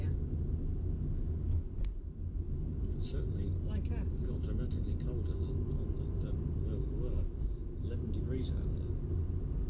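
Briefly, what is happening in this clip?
Steady low rumble of a car's engine and tyres on the road, heard from inside the moving car's cabin.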